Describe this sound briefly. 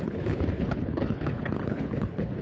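Fireworks display: a dense, unbroken barrage of aerial shell bursts, many bangs and crackles overlapping.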